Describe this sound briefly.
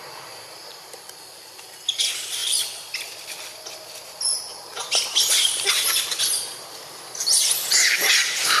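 Rustling and scuffling in dry leaf litter and soil, in irregular bursts, as a young macaque scrambles about and paws at a toad on the ground.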